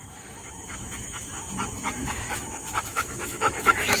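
German Shepherd dog panting rapidly, starting faint about a second in and growing louder over the last couple of seconds as it comes close.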